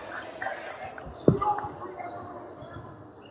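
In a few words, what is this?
basketball bounce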